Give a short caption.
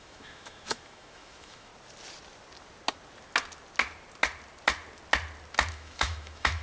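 A fixed-blade knife chopping into a slab of dead wood.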